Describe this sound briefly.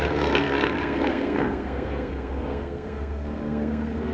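Piston engines and propellers of a Van's RV-7 and RV-8 flying aerobatics overhead, the engine pitch gliding up and down as they manoeuvre and pass.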